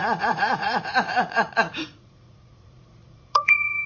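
A woman laughing in a quick run of rising-and-falling "ha" pulses that stops about halfway through. Near the end comes a single bright ding, a struck, bell-like tone that rings and fades.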